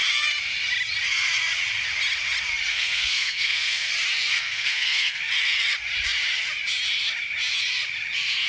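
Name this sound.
corella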